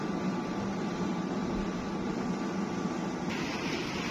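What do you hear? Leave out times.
Large belt-driven electric motor and water pump running with a steady hum.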